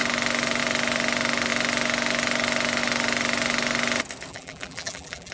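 A loud, steady mechanical whirring drone with a fine rapid flutter that cuts off suddenly about four seconds in, leaving quieter scattered crackling clicks.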